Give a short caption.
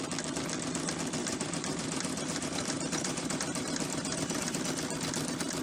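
Mamod and Wilesco toy workshop models running: belt-driven line shafting and small model machine tools giving a fast, steady mechanical clatter and ticking.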